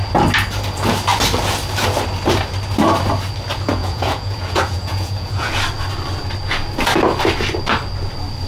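Irregular knocks and clatters of objects being handled, about ten over several seconds. The loudest come a little over two and a half seconds in and about seven seconds in.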